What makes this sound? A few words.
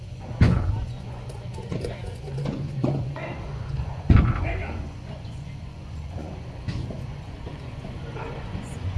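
vehicle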